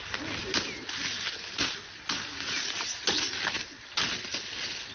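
Machete chopping at a thin mwiri branch held in the hand: about six sharp, separate strikes, irregularly spaced about a second apart.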